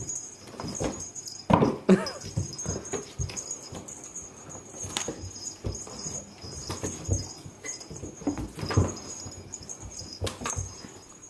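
Cat playing with a wand toy on a wooden floor: a run of irregular thumps and scuffles as it pounces and scrambles, with a high thin tone coming and going.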